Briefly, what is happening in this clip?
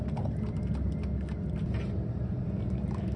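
Steel ladle working tomato gravy through a metal mesh sieve into a steel tray: a run of small clicks and scrapes.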